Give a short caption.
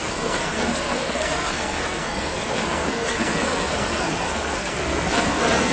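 Shallow lake water lapping and splashing as swimmers kick along on rubber inner tubes, a steady wash of water noise with faint voices in the background.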